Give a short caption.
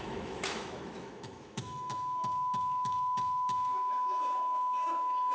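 Staged rifle gunfire ringing out in a hall.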